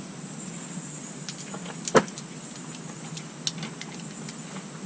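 A few light clicks and one sharp knock about two seconds in, over a steady low hum.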